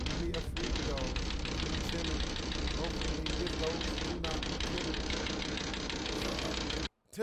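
Rapid, loud, continuous banging and knocking, as on windows, in a dense irregular rhythm that the reactor mocks as a bad beat, with a man's voice now and then; it cuts off suddenly about six and a half seconds in.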